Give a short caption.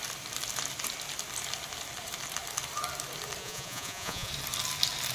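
Potato roll samosas deep-frying in hot oil.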